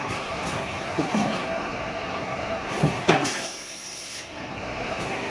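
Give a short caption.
Automatic 5-gallon water bottle decapping machine running with a steady hum, its air cylinders clicking.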